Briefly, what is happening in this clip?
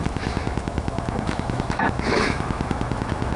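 Air compressor for a pneumatic brad nailer running, with a rapid, even pulsing.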